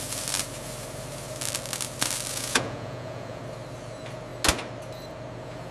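Industrial cutting and engraving machine running: a steady hum with rapid, irregular crackling and hissing bursts over the first three seconds. After that the hum continues alone, with one sharp click about three-quarters of the way in.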